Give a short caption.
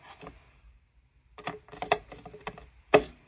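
Pliers and a thin metal chain clicking and scraping against a wooden box as the chain is fastened to the lid, in irregular bursts of small clicks and scratches with short pauses between.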